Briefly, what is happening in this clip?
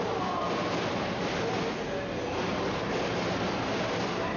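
Sotetsu electric commuter train running into the station over the pointwork, its wheels sounding on the rails as it draws near, over a continuous station background.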